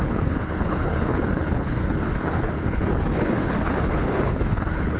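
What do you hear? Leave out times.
Wind rushing over a helmet-mounted microphone on a moving motorcycle, with the bike's engine running steadily underneath.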